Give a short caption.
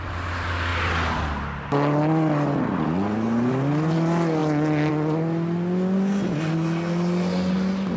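A first-generation Škoda Fabia rally car's engine revving hard, its pitch repeatedly climbing and dropping through gear changes and throttle lifts, with tyres skidding as the car slides through corners. The sound cuts abruptly between several separate passes.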